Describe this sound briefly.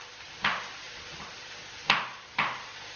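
Kitchen knife chopping carrot on a cutting board.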